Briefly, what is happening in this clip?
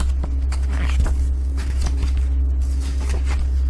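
Pages of a thick paper booklet being turned and handled: soft, irregular rustles and flicks over a steady low hum.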